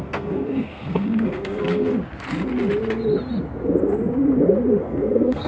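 Several domestic pigeons cooing, their overlapping calls rising and falling, with a few faint clicks among them.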